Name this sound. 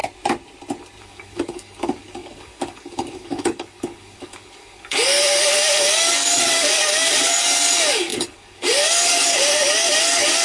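blender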